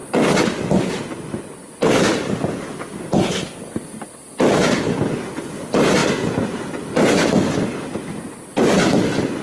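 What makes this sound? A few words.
fireworks cake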